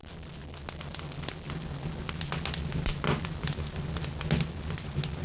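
Fire crackling: a steady low rumble with irregular sharp pops, the loudest about three seconds in and again about four and a half seconds in.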